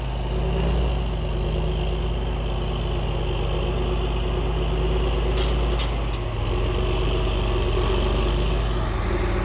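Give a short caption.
Large John Deere tractor's diesel engine running steadily under load as it pulls a reversible plough through the soil.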